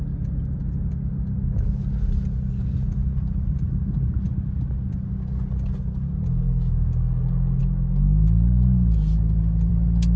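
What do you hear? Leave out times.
Car engine running and road rumble heard from inside the cabin while driving.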